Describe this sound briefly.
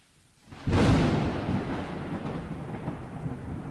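Thunderstorm: faint rain hiss.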